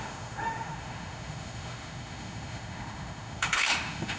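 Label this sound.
gate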